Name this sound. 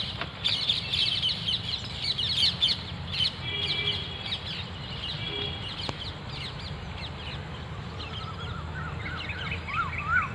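birds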